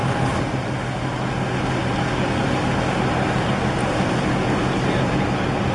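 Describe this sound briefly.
Steady low drone of a marine engine running, with wind and water noise over it.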